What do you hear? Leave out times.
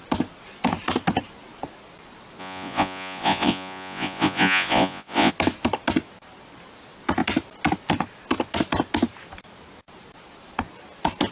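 Computer keyboard typing.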